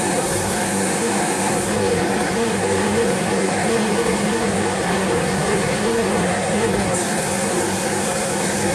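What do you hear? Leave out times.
Compressed-air paint spray gun hissing as it lays a coat of paint, over the steady running hum of an air compressor.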